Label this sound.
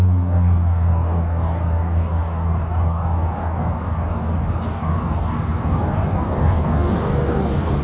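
engine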